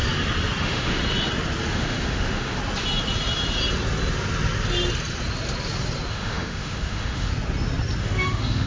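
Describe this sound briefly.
Steady traffic noise from motor vehicles on a busy street, a continuous low rumble. Short high-pitched sounds come and go over it.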